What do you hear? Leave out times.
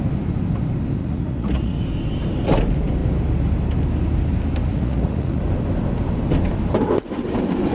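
Pickup truck with a snowplow driving through snow.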